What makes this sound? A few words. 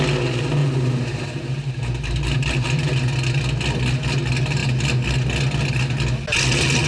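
car engine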